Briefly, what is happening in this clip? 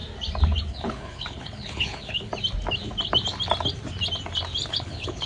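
A brood of baby chicks peeping without pause, many short high peeps overlapping, with sharp taps of beaks pecking feed off a plastic basin.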